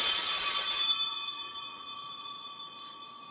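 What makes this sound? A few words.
altar bell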